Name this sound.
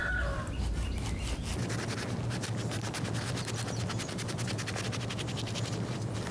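rooster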